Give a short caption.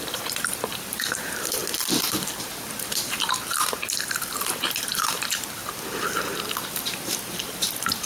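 Close-miked chewing and biting of rotisserie chicken: irregular wet mouth clicks and smacks, with a few sharper clicks standing out.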